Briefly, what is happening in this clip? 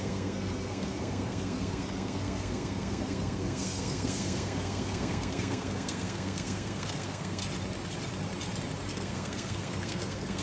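Automatic single-spoon feeding and packing machine running: a steady mechanical hum and clatter.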